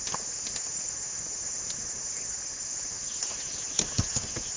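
Steady high hiss of the recording's noise floor, with a few faint short clicks: one just after the start and three close together about four seconds in.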